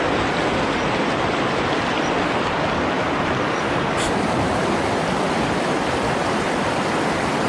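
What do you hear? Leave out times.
Steady rushing of river water, an even noise without any pitch.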